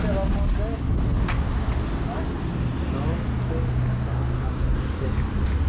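Low, steady rumble of a vehicle engine or traffic, with a held low hum through the middle, overlaid by faint, brief voices and a single click.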